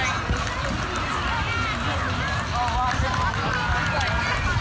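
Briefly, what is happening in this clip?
Several high-pitched voices of children at play, calling and chattering over one another at a distance, over a steady low rumble.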